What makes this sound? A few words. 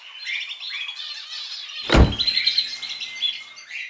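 birds; truck door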